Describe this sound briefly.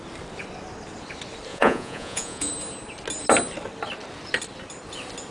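Toyota 9060 electric sewing machine running at full speed, stitching a zigzag through leather.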